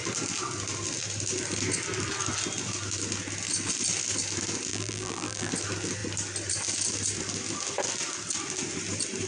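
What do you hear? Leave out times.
Green gram dosa (pesarattu) batter sizzling on a hot dosa griddle as it is spread with a ladle.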